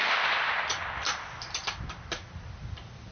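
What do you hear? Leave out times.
A single 5.56×45 mm rifle shot from an AR-15 firing Federal XM193F 55-grain ammunition.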